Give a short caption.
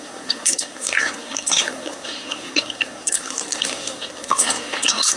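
A person chewing and biting into Korean fried chicken, with irregular crunches and mouth clicks throughout.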